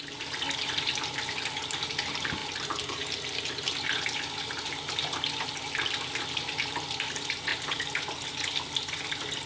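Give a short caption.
Water running from a darkroom sink faucet into a wide sink where photographic prints are being washed.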